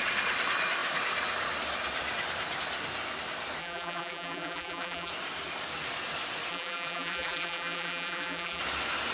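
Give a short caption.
Several Gilbert HO model steam locomotives running at once: a steady whir of small electric motors and gears, with wheels rolling on the track.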